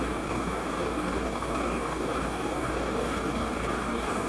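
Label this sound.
propane torch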